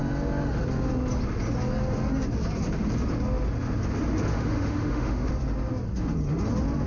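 BMW M3 rally car engine running hard at speed, its pitch climbing and falling through gear changes and throttle lifts, with a sharp drop and quick climb again about six seconds in.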